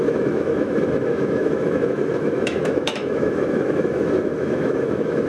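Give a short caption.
Steady roar of a propane burner.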